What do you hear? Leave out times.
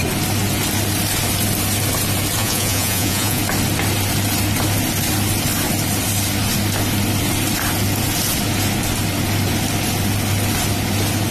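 Minced lamb and diced vegetables sizzling in a nonstick frying pan while a wooden spatula stirs and scrapes them.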